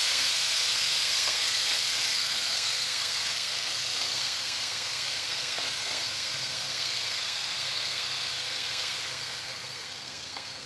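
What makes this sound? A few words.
frying food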